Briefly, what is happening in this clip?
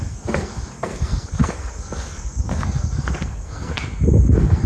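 Footsteps on stone paving and cobbles at a steady walking pace, each step a short, hard strike.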